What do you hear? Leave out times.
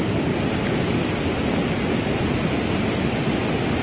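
Fast river water rushing over shallow rapids: a steady, even rushing noise.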